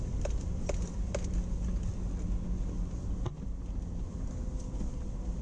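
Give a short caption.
Off-road vehicle driving slowly along a sandy dirt track, its engine running steadily with tyre and road noise, heard from inside the cabin.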